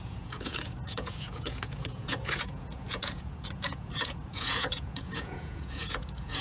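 A stiff brush scraping and dabbing at thick sludge around the drain of an old Aerograph air compressor's crankcase, making irregular short scrapes and clicks. The sludge is the compressor's sump oil turned to a gunk of oil and water that was no longer lubricating.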